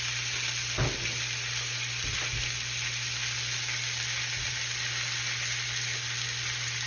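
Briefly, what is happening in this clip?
Thin palomilla steak searing in very hot, smoking oil in a frying pan.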